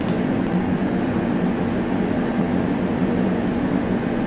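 Steady low electrical hum and room noise, with a few faint clicks.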